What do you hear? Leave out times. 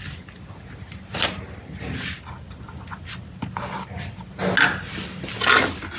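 A table knife scraping and spreading soft paneer-garlic paste on slices of bread, with faint scrapes and light clicks.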